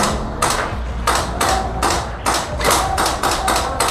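Airsoft rifles firing a quick, irregular string of single shots, sharp cracks about three a second.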